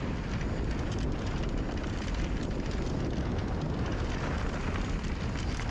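Mountain bike riding fast down a dirt singletrack: tyres rolling over the trail with a steady rumble of wind on the microphone and light rattling from the bike.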